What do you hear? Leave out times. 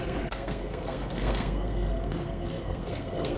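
Crinkling and crackling of a potato-chip bag as it is handled and a hand reaches in for a chip.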